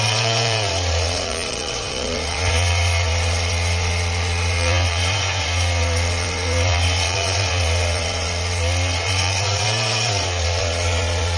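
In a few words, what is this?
chainsaw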